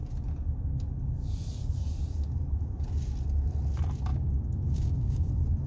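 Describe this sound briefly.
Low road and engine rumble of a moving car, heard from inside the cabin, with scattered light clicks and rattles at irregular moments.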